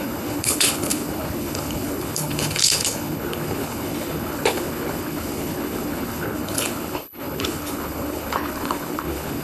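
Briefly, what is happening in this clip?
Close-miked mukbang eating: chewing and biting on boiled seafood, with scattered small clicks and smacks.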